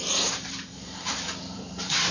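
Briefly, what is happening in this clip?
Engine parts and tools handled on a workbench.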